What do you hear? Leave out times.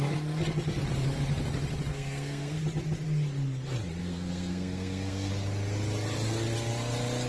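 Isuzu 1.9-litre turbo-diesel engine with an upgraded aftermarket turbo, heard from inside the cab under hard acceleration.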